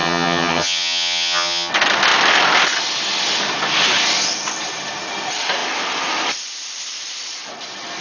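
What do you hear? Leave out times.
Pneumatic vacuum forming machine for plastic cups running with a steady mechanical noise.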